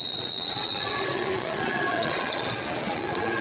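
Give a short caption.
Basketball bouncing on a hardwood gym floor amid a constant echoing chatter of players and spectators, with a few short, high squeaks.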